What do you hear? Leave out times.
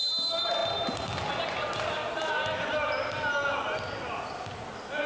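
A volleyball bounced on a wooden sports-hall floor by the server preparing to serve, with voices chattering around the hall.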